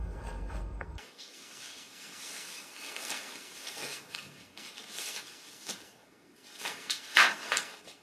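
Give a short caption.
Bagged camping chair and table being handled and packed into a car's trunk, with several knocks and bumps over a low steady rumble.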